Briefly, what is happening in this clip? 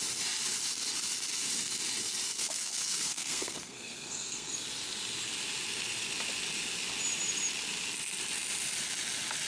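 Sausages and bacon sizzling steadily in a Ridgemonkey pan on a gas camping stove.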